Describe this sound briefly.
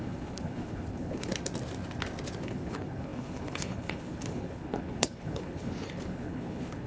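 Brown-paper parcel wrapped in packing tape being crinkled, picked at and torn open by hand, in scattered rustles and crackles.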